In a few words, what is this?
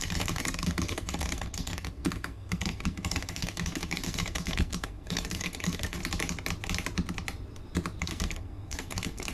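mechanical keyboard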